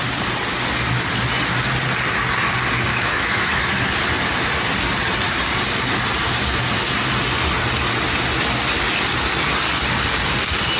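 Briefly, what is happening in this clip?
Bachmann HO-scale model trains running on plastic-roadbed sectional track: a steady rattle of small wheels on the rails with a faint motor hum.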